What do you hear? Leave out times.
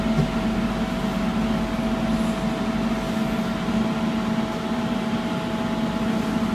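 Indotherm 500 shortwave diathermy unit switched on and running: a steady electrical hum with a higher thin whine over it, and the whir of its cooling fan. A few light clicks now and then.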